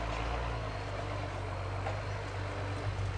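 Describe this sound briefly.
Diesel engine of a forestry tractor working hard.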